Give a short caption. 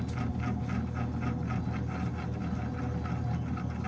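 A steady low mechanical hum with a fine rattling texture running through it.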